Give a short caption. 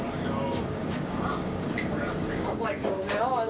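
Steady mechanical drone of running machinery, holding one pitch with several tones.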